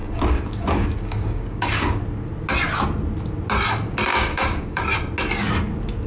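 A metal spatula scraping and stirring in a kadhai, working through a thick mashed vegetable mixture as it fries. Short strokes recur throughout, quickening and growing loudest about three and a half to five seconds in.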